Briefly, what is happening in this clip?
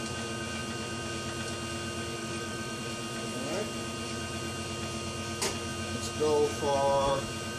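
The electric drive motor and ZF 5HP24 automatic gearbox of a BMW 840Ci EV conversion, driving a raised wheel.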